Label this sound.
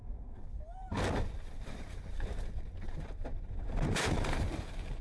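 camera handling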